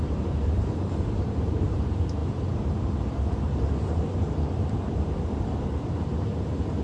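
Ford F-450 Super Duty pickup's engine running with a steady low rumble as the truck rolls slowly across the lot.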